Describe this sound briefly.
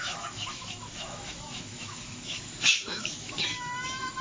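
A knife scraping the bristles off a scalded pig's hide in short, repeated strokes.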